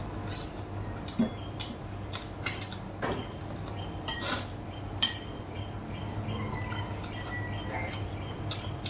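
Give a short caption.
Chopsticks and a spoon clinking and scraping against a ceramic rice bowl in irregular sharp taps.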